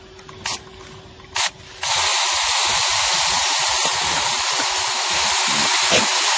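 Water spraying with a steady hiss, starting abruptly about one and a half seconds in, after two short clicks.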